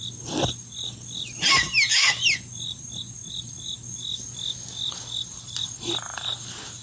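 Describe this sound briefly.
Crickets chirring steadily in the background, broken by a few loud, sudden calls from pet birds.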